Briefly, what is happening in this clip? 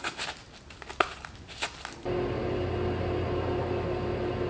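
Kitchen-knife blade chopping pecans on a wooden cutting board, a quick run of sharp taps.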